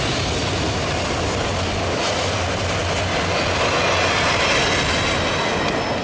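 Freight train of autorack cars and a trailing caboose rolling past, steel wheels on rail giving a loud, steady rumble.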